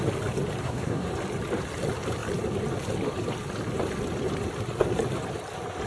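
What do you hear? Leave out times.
Steady wind rushing over the microphone, with choppy open water lapping and splashing.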